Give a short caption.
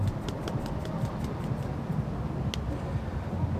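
Hand salt mill clicking as it is twisted over the potatoes.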